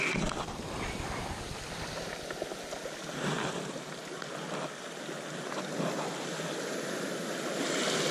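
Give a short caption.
Small waves breaking and washing up over a pebble beach.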